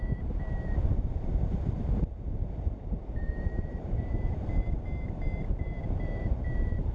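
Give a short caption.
Paragliding variometer beeping in a run of short, even, high-pitched pulses that drift slightly up and down in pitch, the tone a vario gives while climbing in lift.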